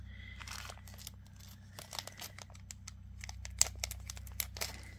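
Small clear plastic zip-top bags crinkling and rustling in the hands, with scattered light clicks and crackles; the sharpest click comes about two-thirds of the way through.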